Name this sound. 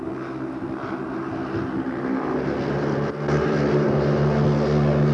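motorcycle engine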